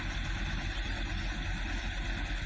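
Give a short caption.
3100 class diesel railcar idling while standing, a steady low engine rumble.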